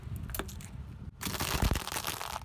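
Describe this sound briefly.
Car tyre rolling slowly over a plastic bottle on asphalt: a low rumble.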